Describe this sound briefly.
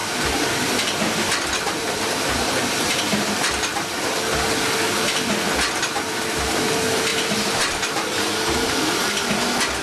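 Catheter funnel assembly machine running.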